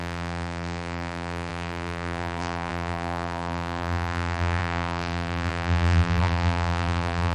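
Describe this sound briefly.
Outdoor ambience with a steady low hum, like distant traffic or an engine.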